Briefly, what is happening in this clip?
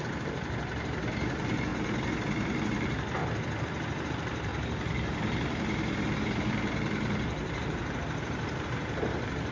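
Diesel engines of hydra cranes running steadily during a heavy lift.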